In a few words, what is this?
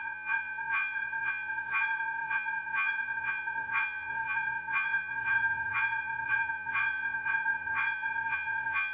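crossing bell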